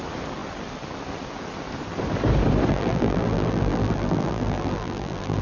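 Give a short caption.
Steady heavy rain.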